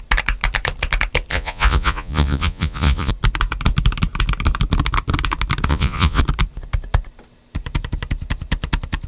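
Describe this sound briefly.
Fast typing on a GAS67 mechanical keyboard, a dense run of key clacks, heard on several different builds in turn. These include Gazzew U4T switches under SA ABS keycaps, Gazzew Bobagum switches under o-ringed PBT keycaps, and a stock build with Akko Starfish switches.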